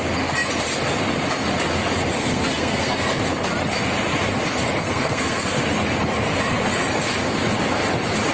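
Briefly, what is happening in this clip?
Passenger train running at speed, heard through an open carriage window: a loud, steady rush of wheel and rail noise, enclosed by a tunnel for most of its length.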